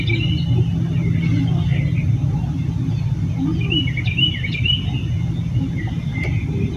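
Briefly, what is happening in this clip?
Small birds chirping in several short bouts, over a steady low background rumble.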